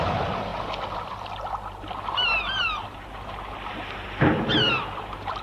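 Seabirds calling over the wash of the sea: a pair of short descending calls about two and a half seconds in, and another sharper downward call a couple of seconds later. A steady hiss of water runs under them.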